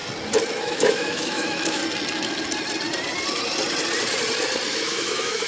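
3D-printed 4x4 RC scale car driving, with a steady mechanical whine and a higher whine that rises slowly in pitch as it gathers speed. There are two sharp knocks about half a second in.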